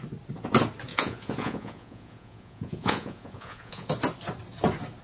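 A handful of short knocks and scrapes as large whiteboard panels are handled and shifted by hand.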